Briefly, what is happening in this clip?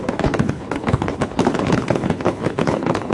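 Fireworks display: aerial shells bursting in a dense, continuous barrage of bangs and crackling.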